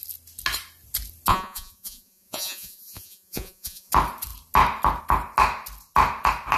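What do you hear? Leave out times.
Meat cleaver mincing ground pork belly with chili and garlic on a round wooden chopping board.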